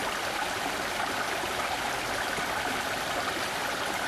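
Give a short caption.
Small brook running and trickling over stones.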